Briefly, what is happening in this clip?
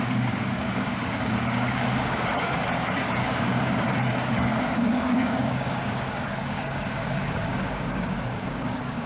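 Model railway train running along the layout close by: the steady hum of its electric motor and the rumble of its wheels on the rails.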